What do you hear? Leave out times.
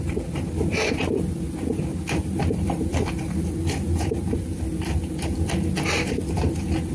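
Fingers pressing and poking granular bonsai soil into a pot around a juniper's roots: soft scattered crunching, scratching and small clicks of the grains, over a faint steady low hum.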